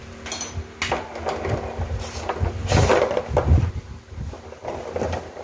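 Irregular knocks, clicks and rustles of tools and parts being handled during car engine work, the loudest a scraping rustle about three seconds in.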